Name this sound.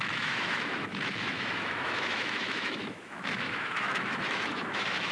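gunfire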